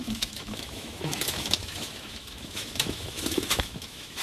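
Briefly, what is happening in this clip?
Footsteps crunching through dry fallen leaves and snapping twigs, with brush scraping past, in an irregular run of crackles.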